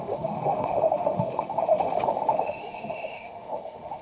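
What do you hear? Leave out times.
Scuba diving underwater: regulator breathing.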